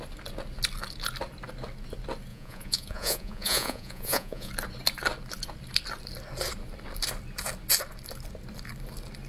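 A person chewing braised chicken feet: a string of crisp, irregular crunches as the teeth break through the feet.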